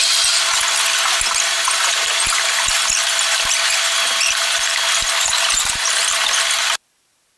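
Aircraft assembly-hall background noise: a steady hiss with irregular clicks and clatter of hand tools and parts being handled. It cuts off abruptly about six and a half seconds in.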